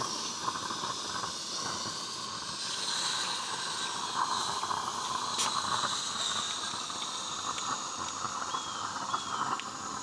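Accucraft Edrig live-steam garden locomotive running with a steady steam hiss, its safety valve popping off, with a few sharp clicks. The blow-off is put down to leaking water turning into steam.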